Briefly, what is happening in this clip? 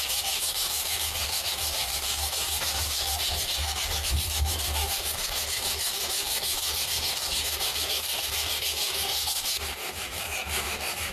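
Hand file rasping in repeated strokes across a steel knife blade held in a vise.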